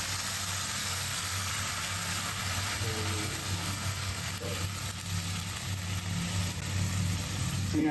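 Food sizzling in a hot pan on the stove over a steady low hum, with a brief voice near the end.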